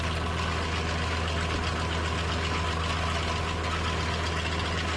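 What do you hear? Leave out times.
Skid steer engine running steadily.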